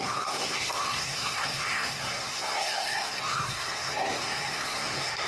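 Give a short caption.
Sliced onions and spices frying in oil in a steel pan, sizzling steadily, while a metal spatula stirs and scrapes the pan, with a few sharp clacks of the spatula against the metal.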